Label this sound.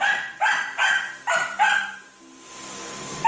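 dog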